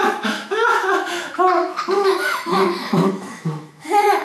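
A toddler and a man laughing together in a run of short bursts, the child's high-pitched and the man's deeper; the laughter dies away near the end.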